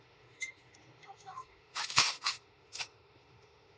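Handling noises close to the microphone: a few sharp clicks, then a loud cluster of clicking and scraping knocks about one and a half seconds in and one more click shortly after.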